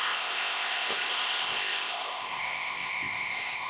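Stand mixer motor running, its wire whisk beating egg whites into meringue in a steel bowl. A steady whine whose pitch drops about two seconds in and then holds lower.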